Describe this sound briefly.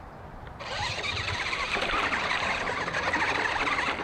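Battery-powered Ruko 1601AMP2 4WD RC truck's electric drive motors and gears whining as it drives over grass and gravel.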